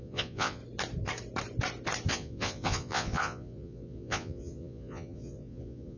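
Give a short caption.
Light kitchen handling clicks and taps as a rolled top crust is lifted and laid over a pie dish.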